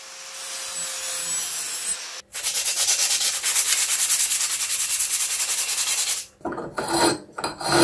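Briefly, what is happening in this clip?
Workshop sounds in three parts.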